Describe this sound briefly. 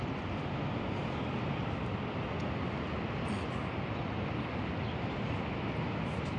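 A steady, even roar of outdoor background noise.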